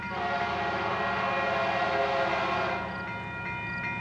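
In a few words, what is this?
train horn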